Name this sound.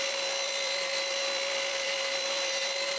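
miter saw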